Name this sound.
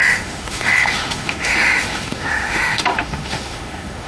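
crow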